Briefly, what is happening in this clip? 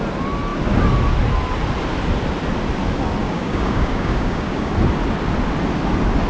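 Ocean surf washing onto the beach, with wind buffeting the microphone in a fluctuating low rumble and faint voices of beachgoers in the background.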